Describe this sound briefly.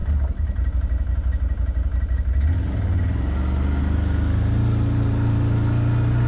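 ODES 650 ATV engine under way, its pitch rising and falling with the throttle.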